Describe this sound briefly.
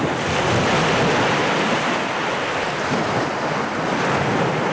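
Ocean surf on the film's soundtrack.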